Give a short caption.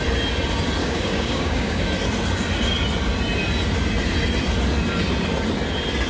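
Freight train of covered hopper cars rolling past at speed: a steady rumble and clatter of steel wheels on the rails, with brief high-pitched wheel squeals now and then.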